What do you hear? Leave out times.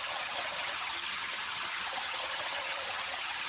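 Small, shallow stream trickling and babbling over stones and gravel.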